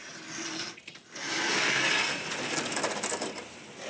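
Sliding whiteboard panel being pushed along its track: a rolling, rushing noise that eases briefly about a second in, is loudest around two seconds in, and fades toward the end.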